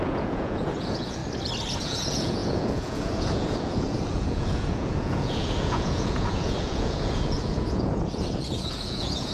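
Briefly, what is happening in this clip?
Go-kart racing flat out, heard from on board the kart: a continuous loud run of drive noise and rushing air on the microphone.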